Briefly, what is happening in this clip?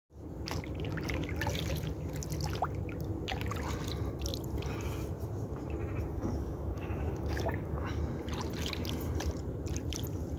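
Small drips and splashes of water around an inflatable kayak being paddled: scattered light clicks over a steady low rumble.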